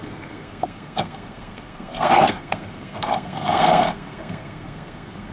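Steel plate of a shop-made cutter-grinder finger holder being slid by hand over a metal base plate: a few light clicks, then two short scraping rubs about a second apart, the first louder.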